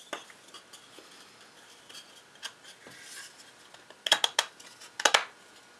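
Wooden inlay piece being handled and pressed into a cross-halving notch cut in a scrap test board, with small wood-on-wood clicks and two brief clusters of sharper knocks about four and five seconds in as it seats. The fit is snug but good, the slot having been widened by a hair.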